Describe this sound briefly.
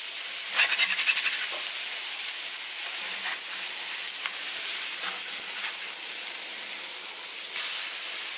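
Smashed 80/20 beef burger patties sizzling on a hot griddle plate over charcoal, a steady hiss.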